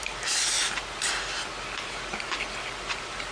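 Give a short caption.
Chopsticks clicking now and then against a ceramic rice bowl as food is picked up and eaten, light scattered taps over a quiet room hum.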